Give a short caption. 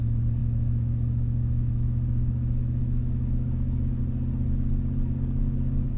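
1988 Ford F-250's 7.3-litre IDI V8 diesel heard from inside the cab, warmed up and pulling under load up a steep hill from a standstill.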